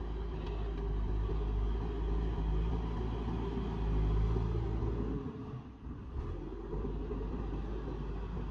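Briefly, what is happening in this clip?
JCB backhoe loader's diesel engine running under load as the machine pushes and levels soil with its front bucket.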